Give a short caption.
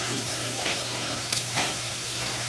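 Food frying in a nonstick pan over a gas burner: a steady sizzle with scattered small pops, over a steady low hum.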